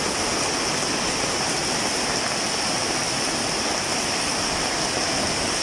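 Rainwater from a roof gutter pouring down a sheet-metal chute and splashing onto concrete in steady rain: an unbroken rushing, splashing hiss.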